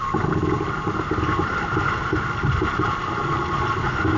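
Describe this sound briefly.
Water rushing and slapping against the hulls of a two-kayak sailing catamaran under way, with irregular small splashes and knocks.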